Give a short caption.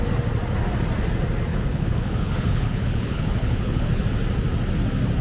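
Loud, steady road traffic: vehicle engines running and passing.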